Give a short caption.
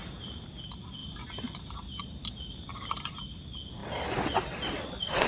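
Forest insects chirping steadily at a high pitch, one of them in an even pulsing rhythm.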